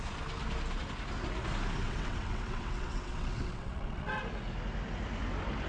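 Bus engine running close by as the bus passes, over steady street-traffic noise. A short horn toot sounds about three and a half seconds in.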